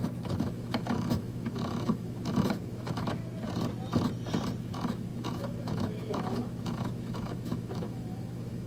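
An electric oven's control dial being turned to add baking time, giving a run of faint clicks, a few a second, that thin out near the end. A steady low hum runs under them.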